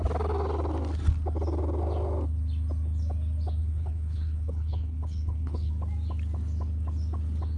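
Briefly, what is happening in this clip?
Broody hen clucking on her nest.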